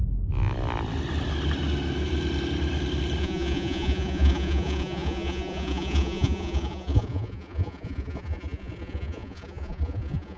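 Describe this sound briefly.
Low steady rumble of a car driving at low speed, heard from inside the cabin.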